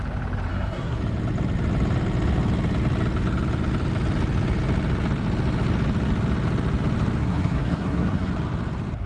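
Vintage tractor engine running steadily close by, a low rumble that changes abruptly near the end.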